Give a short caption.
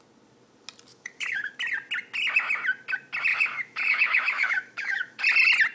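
Cockatiel purring, a near-continuous run of short chattering calls.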